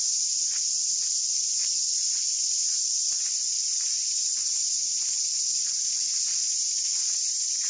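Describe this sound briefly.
Dense insect chorus.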